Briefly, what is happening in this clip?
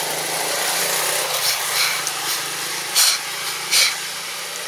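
A motor vehicle's engine running past.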